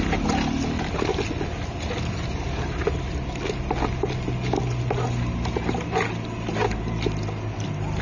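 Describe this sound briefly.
Spoon stirring a pot of chicken stew and knocking against its sides over a steady sizzle.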